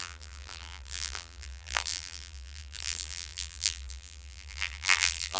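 Cardboard shipping box being worked open by hand: soft scrapes and a few sharp clicks of the flaps and tape, then a louder tearing rustle near the end as the lid comes free. A low steady hum runs underneath.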